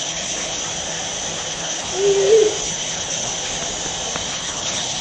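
Steady hiss of a gas-cylinder stove burner heating a karahi of oil. About two seconds in, one short, wavering hoot sounds over it.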